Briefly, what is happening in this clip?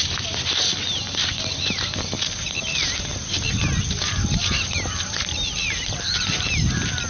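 Outdoor field ambience.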